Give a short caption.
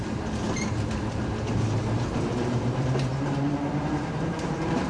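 Philadelphia nearside streetcar 6618 running on rails.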